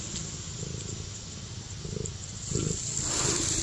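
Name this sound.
cat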